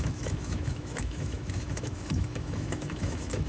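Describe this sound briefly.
Screwdriver clicking and scraping on metal as a Phillips screw is backed out of a dishwasher's drain solenoid bracket.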